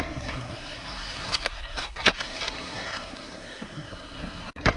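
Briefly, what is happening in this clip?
Skateboard wheels rolling over the concrete of a skatepark bowl, with repeated sharp clacks of the board and trucks landing and hitting the concrete.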